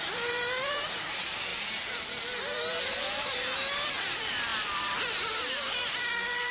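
Small two-stroke engines of radio-controlled model racing cars, several at once, their high-pitched notes rising and falling as the cars accelerate and lift off through the corners.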